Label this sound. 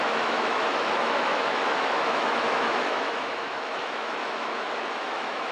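electric train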